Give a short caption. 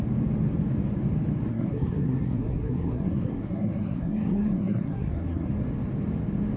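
Model train running along the track, heard from on board the camera car: a steady drone of the small electric motor and wheels on the rails, with a faint held hum and occasional light clicks.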